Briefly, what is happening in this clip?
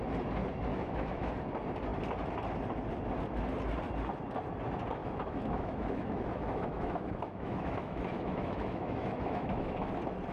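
Narrow-gauge passenger carriage running along the track, heard from on board: a steady rumble of wheels on rails broken by frequent sharp clicks of the rail joints.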